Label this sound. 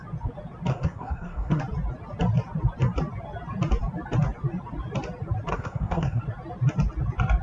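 computer mouse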